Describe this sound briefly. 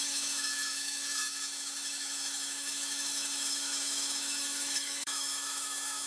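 Bandsaw running and cutting through a softwood board: a steady hum from the machine under the hiss of the blade in the wood.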